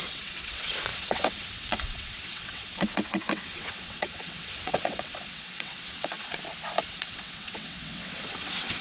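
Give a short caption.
Sliced potatoes being tipped from a plastic box into a frying pan on a campfire grill: scattered light clatters.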